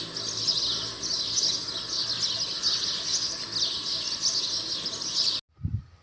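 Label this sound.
birds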